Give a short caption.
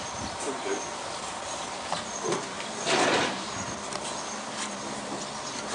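Scattered knocks and clatters of hands and tools working on the car during engine installation.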